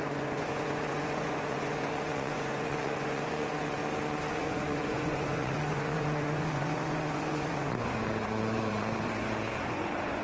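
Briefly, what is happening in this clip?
O.S. 40 model-airplane engine and propeller running in flight, heard from the plane itself, its pitch shifting with the throttle.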